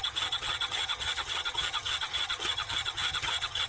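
Honda Rancher ATV's single-cylinder engine being cranked over on the electric starter without catching: a fast, even, rasping chug. The engine is waterlogged from going under in the pond, and the cranking pushes water out through the exhaust.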